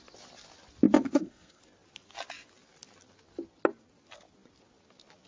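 A pistol is set down on a hard tabletop, giving a quick cluster of clunks about a second in. A few lighter taps and clicks from handling follow.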